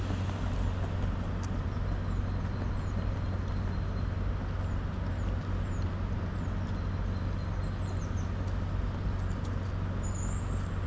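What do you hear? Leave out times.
City road traffic with vehicle engines running, a steady low hum.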